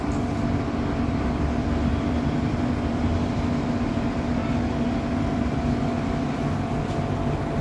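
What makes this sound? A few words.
machine hum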